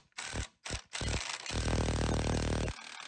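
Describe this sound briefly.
Cordless impact wrench with a 7 mm Allen socket loosening the lower brake caliper bolt. It gives a few short trigger bursts.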